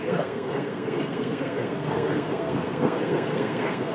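Steady running rumble of a passenger train heard from inside the carriage, with faint voices in the background.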